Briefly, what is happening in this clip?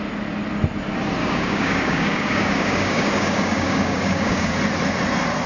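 A train passing.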